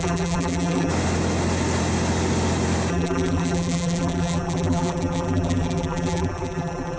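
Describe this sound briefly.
Engine of a heavy multi-axle mobile missile launcher truck, a large diesel, running steadily at low revs.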